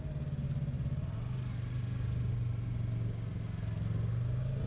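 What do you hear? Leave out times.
Sport motorcycle's engine running steadily at low road speed.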